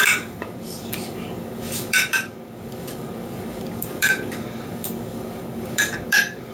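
A metal spoon clinking against a glass jar and a glass baking dish while scooping and spreading thick tomato sauce: several sharp clinks at irregular intervals, two of them close together, over a low steady hum.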